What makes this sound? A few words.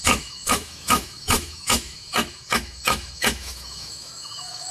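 tool blows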